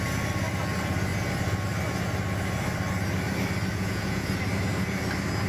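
Backhoe's diesel engine running steadily at idle.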